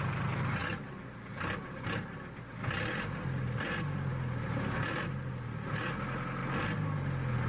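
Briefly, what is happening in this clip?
An engine running.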